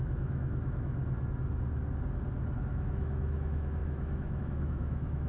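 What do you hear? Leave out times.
Steady low drone of the fishing vessel's engine machinery running, heard inside the boat's accommodation, with a few faint clicks.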